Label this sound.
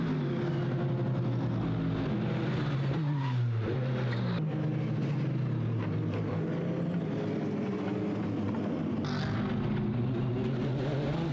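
race car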